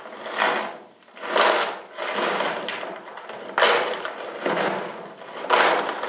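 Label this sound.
horse grooming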